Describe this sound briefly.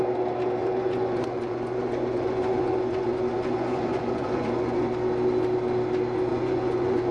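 Van Norman milling machine running under power: a steady motor-and-gearing drone with a strong constant hum that holds unchanged throughout.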